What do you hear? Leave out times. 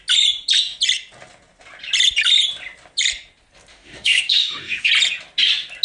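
Budgerigar chattering in rapid, high chirps that come in bursts, with a few short pauses.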